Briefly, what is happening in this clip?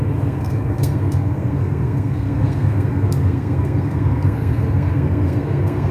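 Steady low background rumble, with a few faint short clicks as wires are fitted by hand into the slots of an Ethernet keystone jack.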